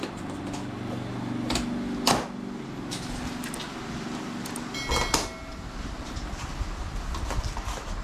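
Scissors cutting the packing strap and tape on a large cardboard TV box, with cardboard scraping and rustling and sharp snips about two seconds in and near the end. A low steady hum runs under the first half.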